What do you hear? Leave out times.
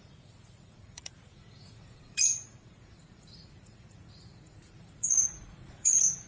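Lovebird giving short, shrill, high chirps.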